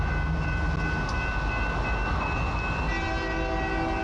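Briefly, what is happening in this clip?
Diesel freight locomotive air horn sounding in repeated chord blasts over the steady rumble of a moving freight train.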